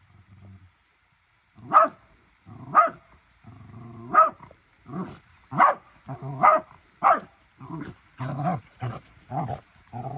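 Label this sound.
dog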